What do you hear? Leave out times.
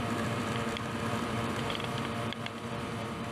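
CIME CO-05 espresso machine brewing. Clinks and knocks of the portafilter and glass shot glasses come first.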